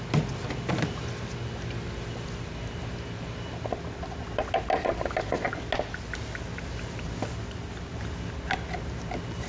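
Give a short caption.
Distilled water and flush cleaner poured from a plastic jug through a funnel into a car's radiator, refilling the drained cooling system: a faint trickle.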